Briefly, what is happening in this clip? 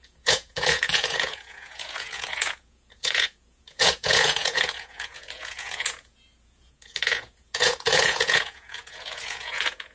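Gumballs clattering and rolling down the plastic spiral ramp of a toy bubble gum machine, in repeated bursts of clicks separated by short pauses.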